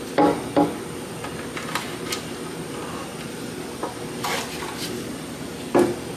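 Sharp clicks and light ticks of plastic push-in rivets being pressed by hand into a metal side-step cover plate: two quick clicks about half a second in, a few faint ticks after, and a louder click about six seconds in.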